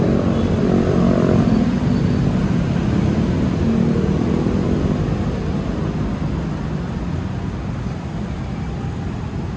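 Motor vehicle engine passing close by, its hum strongest in the first few seconds and fading away over the second half, over a continuous low traffic rumble.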